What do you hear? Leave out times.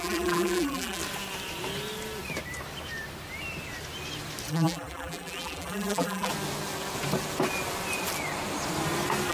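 A car approaches and pulls up.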